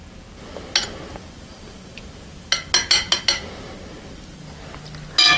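A metal spoon clinking against a stainless steel ring mold: one tap, then five quick taps about two and a half seconds in, as tartare is pressed into the ring. Near the end, one louder, ringing clink of the spoon against a glass mixing bowl.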